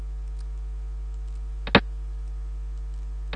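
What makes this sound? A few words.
computer sound effect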